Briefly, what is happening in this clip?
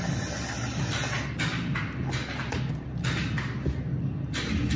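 Counter work in a bubble-tea shop over a steady low hum of equipment: clear plastic cups are pulled from a stack and knocked down onto the counter.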